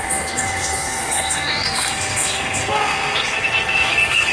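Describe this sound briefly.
Rufous-tailed jacamar singing.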